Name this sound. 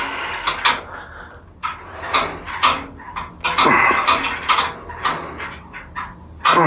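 multi-arm attachment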